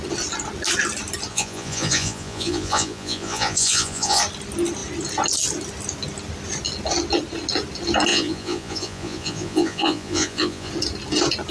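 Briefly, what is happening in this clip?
Close-miked eating sounds: wet mouth clicks, lip smacks and chewing as a person eats flatbread with chicken curry, in many short irregular clicks.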